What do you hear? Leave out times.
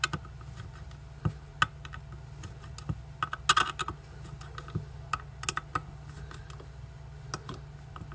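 Scattered small clicks and scrapes of hand tools on a hard drive's metal parts as it is taken apart to remove the platters, over a steady low hum.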